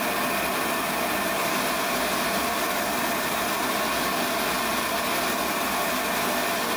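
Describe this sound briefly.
Propane bench torch (a Lopet burner set to a focused flame) burning with a steady hiss while a glass bead is worked in it.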